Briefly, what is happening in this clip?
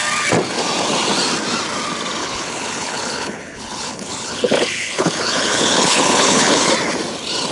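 Radio-controlled solid-axle monster truck driving hard on dirt: its motor whining up and down with the throttle and its tyres scrabbling through loose dirt.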